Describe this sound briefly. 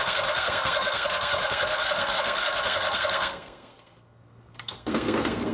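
Toro Wheel Horse 522xi's Kohler V-twin turning over on its electric starter in two long cranking attempts, without catching: the tractor won't start. Irregular knocks and handling noise come between and after the attempts.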